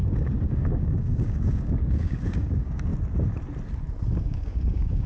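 Wind buffeting the action camera's microphone over the rumble of a Kona Process 153 mountain bike's tyres rolling down stony singletrack, with scattered short knocks and rattles from the bike over the rocks.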